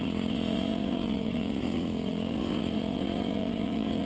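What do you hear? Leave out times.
Off-road dirt bike engine running hard under the rider, its revs climbing and dropping again several times as the throttle is worked along the trail.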